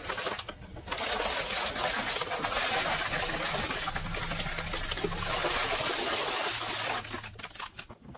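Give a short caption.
A car tyre rolling over and crushing plastic bottles, a long run of crackling and crunching plastic with a car engine running low underneath.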